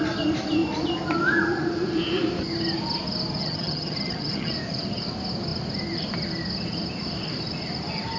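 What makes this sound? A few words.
birds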